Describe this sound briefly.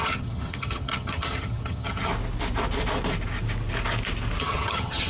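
Tracing around a thin wooden template onto a wooden block: faint, irregular scratching and rubbing strokes of the marking tool along the template edge.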